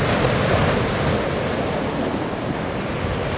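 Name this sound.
ocean waves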